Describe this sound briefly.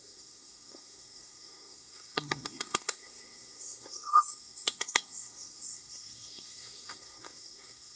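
Outdoor ambience.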